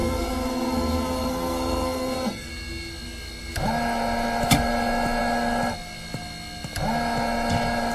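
Gas pump's motor whirring in three runs as fuel is pumped into a car, each run spinning up and winding down, with a click in the middle run.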